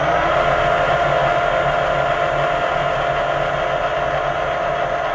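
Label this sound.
metal lathe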